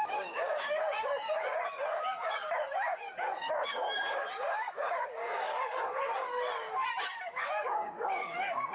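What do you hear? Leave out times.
Many huskies screaming, yipping and howling at once in a continuous, loud din.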